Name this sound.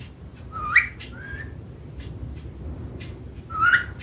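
parrot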